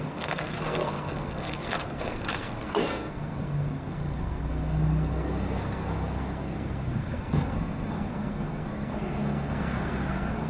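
Steady low hum of a car heard from inside its cabin, with a few sharp clicks in the first three seconds and one more clack later.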